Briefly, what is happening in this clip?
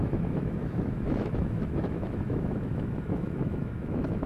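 Wind rushing over the microphone of a small commuter motorcycle riding at highway speed, with the bike's engine running steadily underneath.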